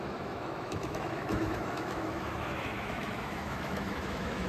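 Model Class 47 diesel locomotive hauling a rake of coaches along the layout's track: a steady running noise with a low hum and a few light clicks.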